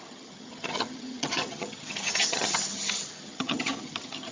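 Sheets of paper sermon notes being handled and shuffled on a pulpit: faint rustling and small taps in several short bursts, the longest about halfway through.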